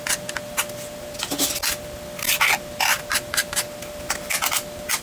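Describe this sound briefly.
Paper and card cutouts being handled: irregular rustles, scrapes and light taps as pieces are slid, flipped and set down, with a faint steady hum underneath.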